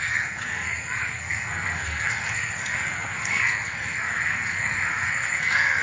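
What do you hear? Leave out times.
A dense chorus of many birds calling and chattering.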